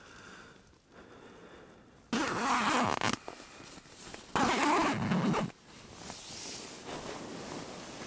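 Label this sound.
sleeping bag zipper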